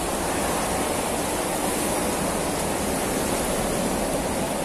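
Steady rush of a fast-flowing river churning over shallows. It is an even, unbroken noise, strongest in the low and middle range.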